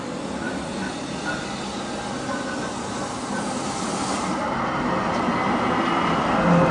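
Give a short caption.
Low-floor electric tram approaching and passing close by.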